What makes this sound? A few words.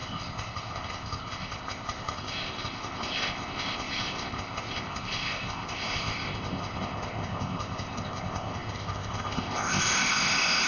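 train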